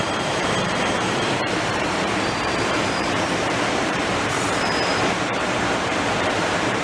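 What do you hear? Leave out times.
PATH PA5 subway train pulling into an underground station and slowing, with a steady loud rumble of wheels and traction motors.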